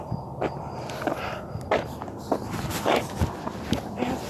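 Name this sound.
footsteps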